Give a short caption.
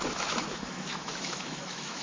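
Topwater plopper lure gurgling and splashing as it is reeled across shallow water.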